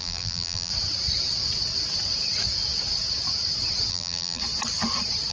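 Steady high-pitched insect drone, with a low rumble underneath and two sharp clicks close together about four and a half seconds in.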